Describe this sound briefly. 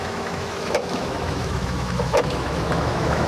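Cement mixer truck's engine running while dirty wash water pours from the drum's chute and splashes onto the ground.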